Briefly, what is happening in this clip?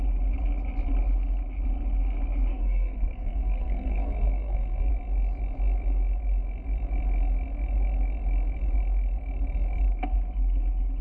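Wind rushing over the microphone of a camera riding on a moving bicycle, with steady tyre and road noise and a few sharp knocks from bumps.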